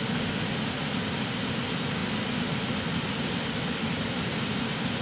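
Steady rush of airflow and engine noise inside an airliner's cockpit in cruise flight.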